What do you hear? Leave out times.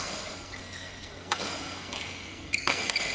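Badminton rally.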